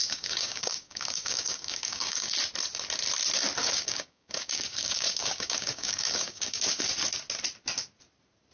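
Foil wrapper of a Pokémon TCG booster pack crinkling as it is handled and torn open by hand: dense crackling with a short break about halfway, stopping about a second before the end.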